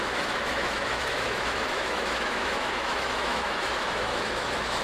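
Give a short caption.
Lionel Lone Ranger Wild West O-gauge model steam locomotive and cars running steadily along three-rail track: a steady rolling clatter of wheels on the rails.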